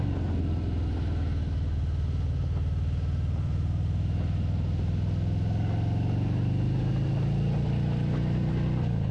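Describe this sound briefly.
Motorcycle engine under way.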